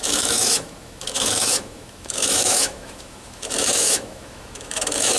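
A metal-toothed fin comb rasping down through the thin aluminum fins of an A/C condenser coil, five half-second strokes about a second apart, straightening bent fins.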